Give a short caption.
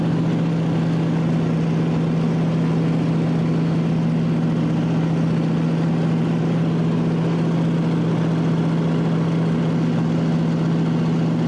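Floatplane's piston engine and propeller droning steadily in flight, heard from inside the cabin.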